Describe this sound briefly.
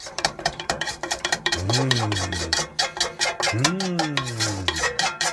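Hot contents of a stainless steel frying pan being scraped and knocked out into a steel pot of spaghetti, a quick run of metal-on-metal scraping and tapping.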